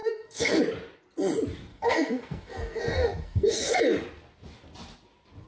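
A person sneezing and coughing, about five loud fits in quick succession that grow weaker and die away near the end.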